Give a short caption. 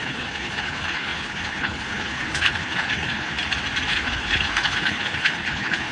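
Heavy rain pouring steadily.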